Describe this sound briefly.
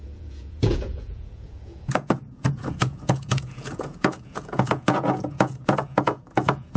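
Hammer blows chipping old foam and debris out from under a fiberglass boat's dash.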